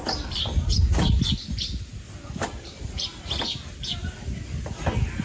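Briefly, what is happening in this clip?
Small birds chirping repeatedly.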